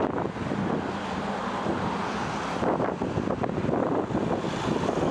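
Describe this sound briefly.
City street traffic running alongside, with wind rushing over the microphone as the bicycle moves.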